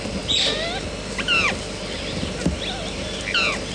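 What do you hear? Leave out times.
Birds chirping: many short, falling notes scattered through.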